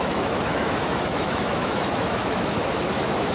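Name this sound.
stream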